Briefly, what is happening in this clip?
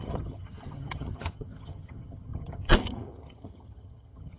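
Paddling a small boat through water: paddle splashes and scattered knocks against the hull over a low rumble.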